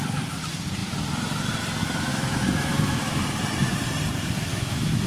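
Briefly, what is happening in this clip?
A motor vehicle's engine running.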